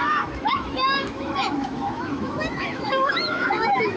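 Crowd of bathers, many of them children, shouting and calling out over one another while playing in the sea, with a few loud shrieks about a second in.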